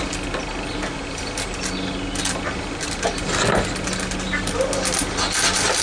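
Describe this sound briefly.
Wooden edge slicker rubbed briskly back and forth along the edge of a leather pouch, burnishing it.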